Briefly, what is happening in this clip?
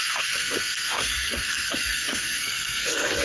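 A person eating from a rice bowl with chopsticks: bursts of slurping and chewing at intervals as mouthfuls of rice and stir-fried pumpkin shoots go in, over a steady high hiss.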